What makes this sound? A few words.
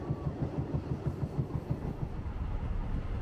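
train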